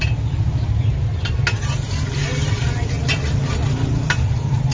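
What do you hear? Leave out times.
Metal spoon stirring vegetables sautéing in a cooking pot, with sizzling and a few sharp clinks of the spoon against the pot, over a steady low rumble.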